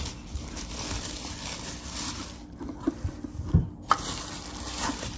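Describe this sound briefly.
Plastic bag and clear plastic wrap rustling and crinkling as they are pulled off a plastic treat-dispenser toy.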